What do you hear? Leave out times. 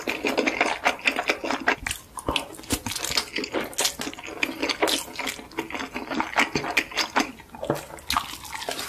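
Close-miked slurping and chewing of instant noodles: wet sucking, smacking and squelching mouth sounds in a dense, continuous stream.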